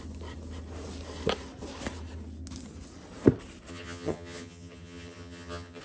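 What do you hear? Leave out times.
Hands unwrapping tissue paper and handling a cardboard shoe box: paper rustling and crinkling with scattered light taps and knocks.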